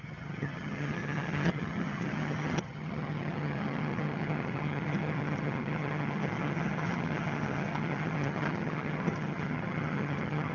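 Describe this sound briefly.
Steady running noise of a moped being ridden: the small engine and wind rushing over the microphone.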